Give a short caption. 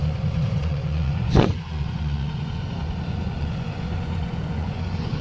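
Kubota DC-95GM combine harvester's diesel engine running steadily as the machine cuts rice, a continuous low drone.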